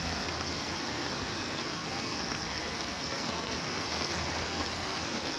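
Steady rush of rain and wind, with passenger coaches rolling past below.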